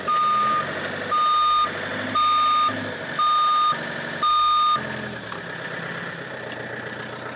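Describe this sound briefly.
Forklift backing up.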